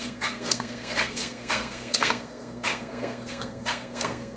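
Scattered soft clicks and rustles of a phone camera being handled and turned around, over a steady low appliance hum.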